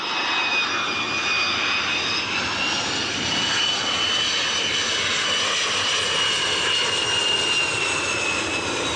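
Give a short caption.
A Boeing 727-200's three Pratt & Whitney JT8D turbofans pass low on landing approach.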